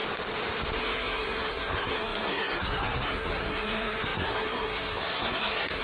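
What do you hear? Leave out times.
A honeybee colony buzzing around an opened hive: a steady, even hum, with scattered short knocks and taps over it.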